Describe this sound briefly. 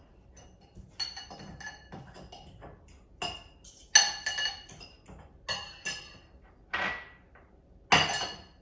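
Two metal forks mashing hard-boiled eggs in a glass bowl.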